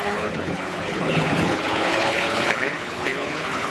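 Stock car engines revving and running hard around the track, their pitch rising and falling, with a couple of short knocks near the end.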